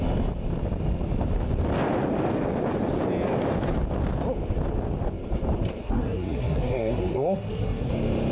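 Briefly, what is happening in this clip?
Suzuki V-Strom motorcycle engine running on the road.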